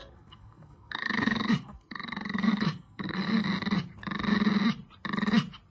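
A Pomeranian growling, five short growls in a row, each under a second: a warning snarl with bared teeth at the other dog that is crowding it.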